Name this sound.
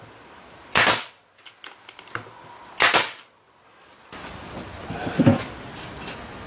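nail gun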